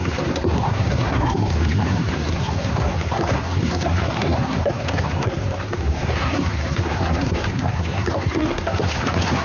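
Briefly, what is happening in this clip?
Water sloshing and trickling with small irregular splashes, over a low steady rumble.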